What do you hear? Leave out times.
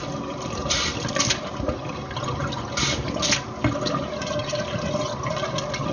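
Bidet tap running in a steady stream into the bowl.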